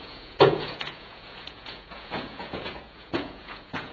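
A loud, sharp knock about half a second in, followed by several lighter knocks and clicks, as of things being handled and bumped.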